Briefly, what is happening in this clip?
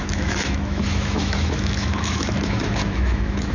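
Scissors snipping at packing tape and string on a cardboard parcel, with irregular crinkling and crackling of the tape, plastic wrap and cardboard as it is worked open.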